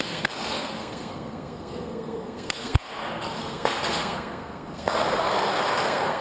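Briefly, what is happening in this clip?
Stretches of rustling and shuffling from a player moving in gear against a plastic-tarp barricade, with a few sharp single cracks of airsoft shots scattered through.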